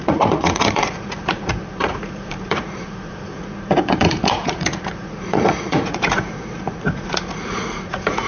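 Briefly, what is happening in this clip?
Irregular plastic clicks and knocks from a white outlet cover plate and the switch and outlet devices being handled, shifted and fitted against ceramic tile, coming in scattered clusters with quiet gaps between.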